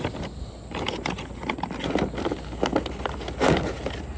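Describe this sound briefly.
Packaging being handled and opened by hand: irregular crinkling and rustling with scattered clicks.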